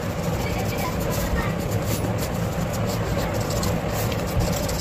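Paintbrush bristles brushing and scratching across paper in short, irregular strokes over a steady low background hum.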